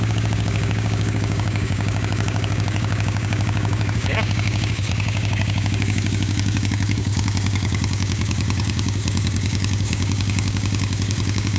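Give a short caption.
Suzuki GS400X air-cooled parallel-twin motorcycle engine idling steadily. The intake gaskets and O-ring are new, but the owner thinks it still needs something and suspects the old intake clamps are bad.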